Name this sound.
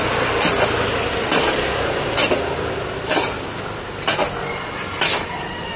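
digging tool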